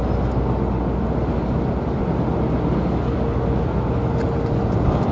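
Strong gusty wind rumbling on the microphone, with a steady low drone and a faint hum that fades in and out, from the engines or generators of a docked ferry.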